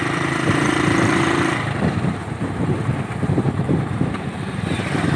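Motorcycle engine running while riding, with wind buffeting the microphone. A steady engine hum gives way about one and a half seconds in to rough, gusty wind noise.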